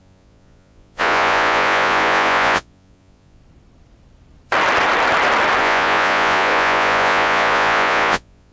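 Railroad radio scanner feed opening its squelch on two loud bursts of static hiss, the first about a second and a half long and the second nearly four seconds, each starting abruptly and cutting off with a click.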